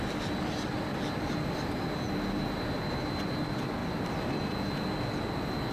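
Steady outdoor city background noise: a constant low rumble, with a faint, steady high-pitched whine above it.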